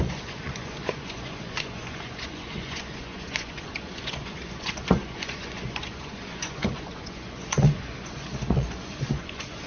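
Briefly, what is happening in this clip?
Gloved hands kneading and squeezing wet grated cassava and flour in a stainless steel bowl, making uneven soft squelching thuds and clicks.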